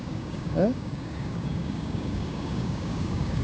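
Steady low rumble of city road traffic on a rain-wet road.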